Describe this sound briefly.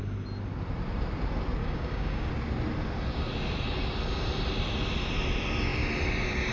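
Hydrogen fuel-cell converted ADL Enviro400 double-decker bus: a steady low hum from on board.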